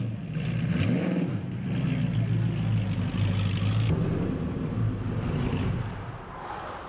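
Car engine running at low speed with a couple of light rises in revs. About six seconds in it gives way to a quieter steady hum.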